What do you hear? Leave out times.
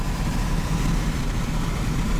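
Steady low rumble of a car's engine and road noise, heard from inside the moving vehicle's cabin.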